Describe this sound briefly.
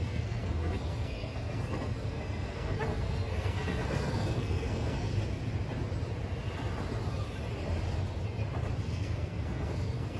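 A train rolling past.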